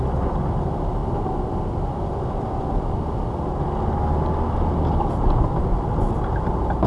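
Car driving, heard from a dashcam inside the cabin: steady engine and road rumble.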